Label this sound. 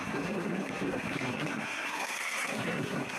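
water splashing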